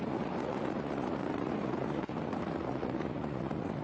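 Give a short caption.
Luge sled running at speed down an ice track: a steady loud rush of the steel runners on ice, mixed with wind on the microphone.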